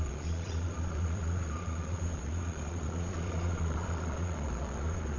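Steady outdoor ambience: a constant low rumble with a thin, steady high-pitched drone above it and a few faint short chirps.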